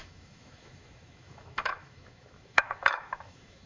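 A few knocks and clinks of kitchen utensils and dishes being handled on a countertop: a short clatter a little under two seconds in, then a sharp knock and several quick clinks about three seconds in.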